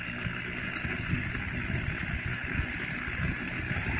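Corded electric drill running steadily, spinning a carburetor jet held in its chuck while a fine guitar-string wire is worked through the jet to clear it. The motor whine rises a little near the start as it comes up to speed.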